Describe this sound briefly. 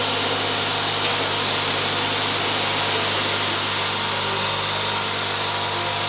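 A steady mechanical hum with a thin high whine, unchanging throughout.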